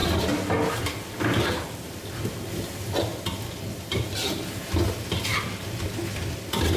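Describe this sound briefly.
Metal spatula scraping and clattering against a wok as noodles, greens and bean sprouts are stir-fried, with sizzling underneath.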